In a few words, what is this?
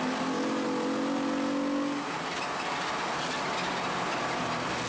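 car engine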